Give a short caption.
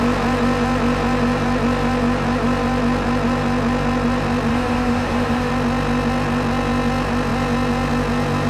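An engine running steadily at a constant speed: a continuous hum made of several steady tones, with no revving or change in pitch.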